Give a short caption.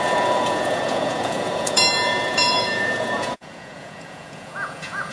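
Small steel wheels of a pedal-powered rail trolley rolling along old track: a steady rumble with a thin, steady squeal and a few sharp clicks.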